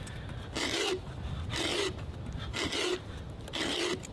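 Hand auger boring down into the top of a wooden log, its bit cutting through the wood in short strokes about one a second as the handle is turned.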